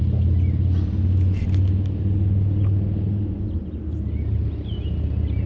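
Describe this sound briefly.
Songbirds chirping in short, sometimes gliding calls over a steady low rumble that slowly fades, with a few sharp clicks.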